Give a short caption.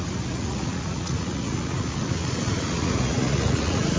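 Outdoor ambience: a steady high-pitched insect drone over a broad background hiss.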